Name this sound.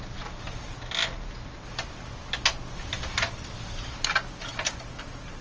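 cable connector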